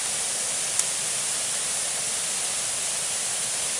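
A steady, even hiss like rushing water, with one sharp click about a second in.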